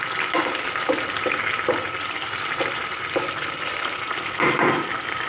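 Wooden spoon stirring a simmering stew of green beans and rice in a granite-coated pan: a steady sizzle with soft, irregular knocks of the spoon against the pan, a few louder ones near the end.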